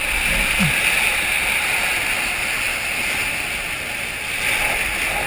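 Steady rush of churning whitewater in a river rapid around a raft.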